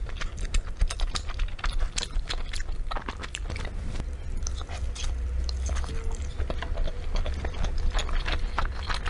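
Close-miked chewing of sticky glutinous rice zongzi with savoury meat: a quick, irregular run of wet mouth clicks and lip smacks.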